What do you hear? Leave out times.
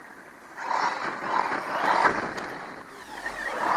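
Brushless electric motor of a 1/8-scale RC monster truck whining as it is driven, the pitch wavering up and down with the throttle, over a rushing noise of tyres on gravel.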